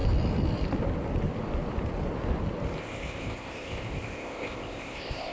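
Wind buffeting the microphone on a moving bicycle ride, a rough uneven low rumble, with a steady high hiss coming in about halfway through.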